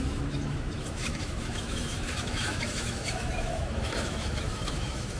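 Light clicks and clatter of styrofoam food boxes and containers being handled at a street food cart, over a steady low street rumble.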